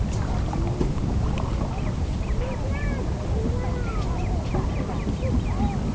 Chemin au fil de l'eau, Brison-Saint-Innocent, France - Rivage
Le soleil se couche derrière la montagne de la Charvaz, au bord du lac du Bourget quelques promeneurs empruntent le chemin au fil e l'eau les pas font crisser les graviers, quelques jeunes grèbes piaillent sur le lac.